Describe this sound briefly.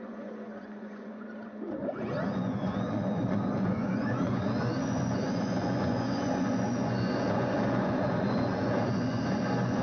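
Cabin sound of a Yutong E12 electric single-decker bus, sped up. A steady low hum while it waits.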